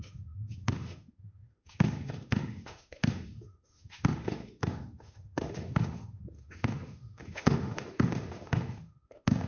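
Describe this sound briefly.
Basketball dribbled on a concrete court.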